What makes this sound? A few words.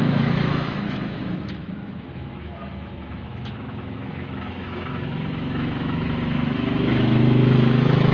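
vehicle engine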